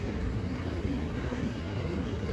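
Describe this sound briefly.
Freight train's JNA box wagons rolling past close by, a steady low rumble of steel wheels on rail.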